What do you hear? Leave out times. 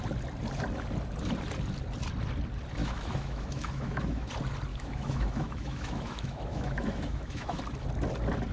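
Sprint kayak being paddled with a wing paddle: repeated splashes of the blades entering and leaving the water and water rushing past the hull, under steady wind buffeting on the deck-mounted camera's microphone.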